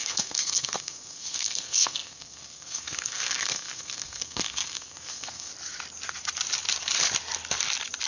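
Photos and album pages being handled and shuffled close to the microphone: irregular rustling, crinkling and small clicks and taps.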